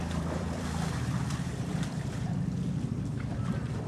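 Pool water splashing and sloshing as a young polar bear hauls itself out of the water onto the ledge, over a steady low hum.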